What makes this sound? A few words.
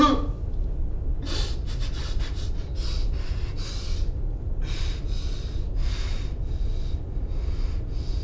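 human voice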